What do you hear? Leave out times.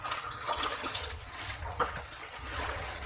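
Crumbly fishing bait mix sliding and pouring out of a plastic basin into a thin plastic bag, with the bag rustling and crinkling.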